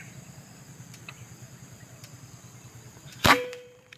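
A single air rifle shot fired at doves perched on a branch: one sharp crack about three and a half seconds in, followed by a brief ringing tone.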